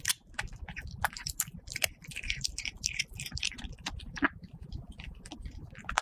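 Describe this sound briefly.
A kitten eating close to the microphone: a fast, dense run of small wet chewing and lapping clicks.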